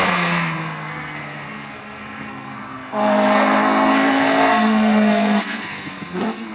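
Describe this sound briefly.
Sprint race cars at full throttle on a circuit, one after another, engine notes rising through the revs and falling away. The sound changes abruptly a few times as one car's run gives way to another's.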